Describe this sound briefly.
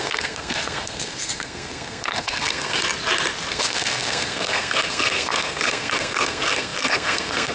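Hand brace turning an auger bit into a peeled wooden stick: the crackling and scraping of the bit cutting wood, in bouts of quick strokes with short pauses.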